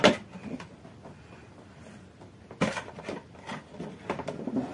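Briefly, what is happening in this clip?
Plastic appliance parts and a cord clicking and knocking against each other and a cardboard box as a small child rummages through them.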